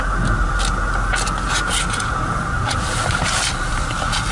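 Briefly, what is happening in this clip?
Pages of a paper car owner's manual being turned and handled.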